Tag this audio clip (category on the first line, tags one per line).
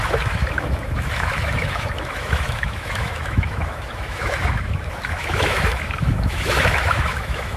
Sound effects > Natural elements and explosions
ambiance
ambient
field-recording
nature
pond
water
wind